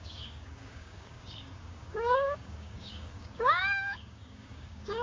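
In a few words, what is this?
cat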